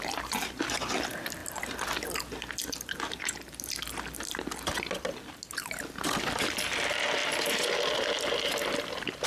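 Close-miked eating sounds: wet chewing, mouth smacks and crunches from people eating boneless chicken wings and fries, as a run of sharp clicks. A denser, louder stretch of sound comes near the end.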